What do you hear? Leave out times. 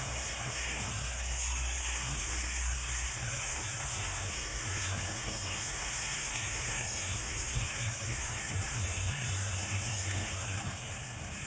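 Electric horse clippers running with a steady buzz while trimming a horse's bridle path.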